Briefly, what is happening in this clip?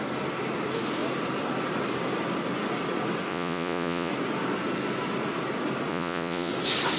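Computer-controlled pattern sewing machine running as it stitches quilting lines, a steady mechanical whir. Four short hisses break through it.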